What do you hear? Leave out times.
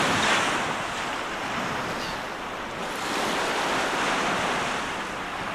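Sea waves breaking on a beach.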